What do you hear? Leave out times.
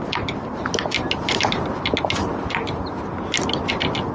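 Footsteps crunching on dry sand, heard as many irregular light clicks and crackles over a faint steady background.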